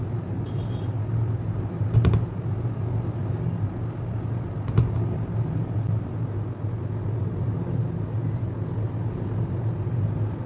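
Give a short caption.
Steady low background rumble, with three short sharp knocks spread through it.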